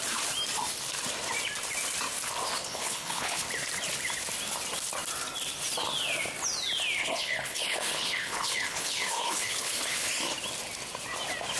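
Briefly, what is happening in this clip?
Dogs playing with sticks on grass: scattered rustling, clicks and snaps of sticks and paws.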